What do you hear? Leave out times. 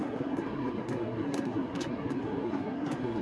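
Two metal forks clicking and scraping against a plastic cutting board as cooked pork is shredded, in short irregular ticks over a steady low hum.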